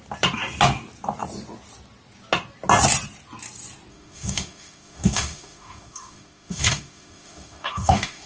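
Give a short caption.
Wooden spatula and metal utensil mixing a bean-sprout and vegetable fritter batter in a stainless steel bowl.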